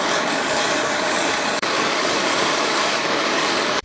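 Handheld gas blowtorch burning with a steady hissing flame, with a split-second break a little under two seconds in, then cut off abruptly near the end.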